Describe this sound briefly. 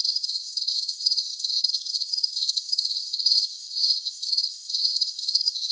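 High-pitched insect chirping, like crickets, pulsing evenly and without a break.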